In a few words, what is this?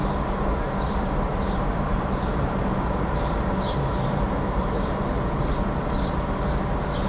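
background noise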